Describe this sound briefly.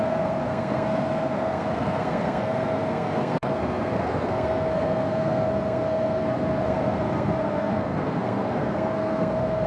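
Loud, steady noise of processing machinery inside a factory hall, with a constant high hum over it. The machinery includes a rotating drum carrying wet pulp.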